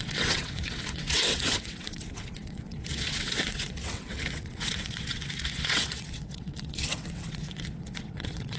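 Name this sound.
eating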